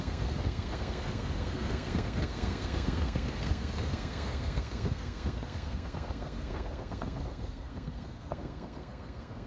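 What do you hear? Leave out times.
2020 BMW M2 Competition's twin-turbo straight-six being driven hard on track, its pitch rising several times as it accelerates, under a heavy, steady rumble of road and wind noise.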